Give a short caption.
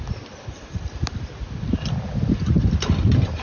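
Wind buffeting a phone microphone high on an open steel tower.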